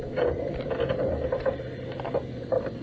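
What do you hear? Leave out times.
Underwater sound picked up by a camera sitting on the seabed inside a crab pot.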